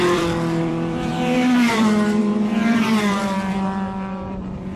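Racing cars' engines revving hard as several cars approach along the circuit, their pitch rising and falling repeatedly.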